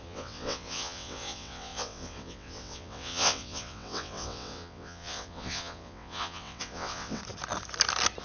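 Paper and plastic food wrapping crinkling and tearing as it is handled and unwrapped, a run of irregular sharp crackles, the sharpest about three seconds in and again near the end.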